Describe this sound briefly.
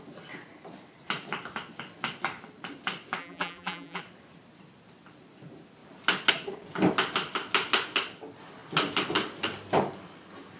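Walker wagon's wheels rolling over a tile floor as it is pushed.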